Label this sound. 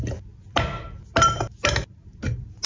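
water tap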